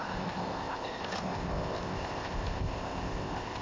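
Mountain bikes rolling on asphalt in a group: a steady low rush of wind and tyre noise on the bike-mounted camera's microphone.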